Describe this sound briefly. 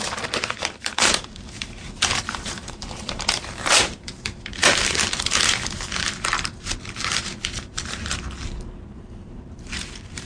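Paper being crumpled and torn by hand.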